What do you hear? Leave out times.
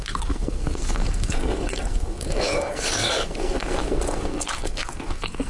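Close-miked chewing of soft durian flesh: a person biting and chewing, with many short mouth clicks and smacks throughout.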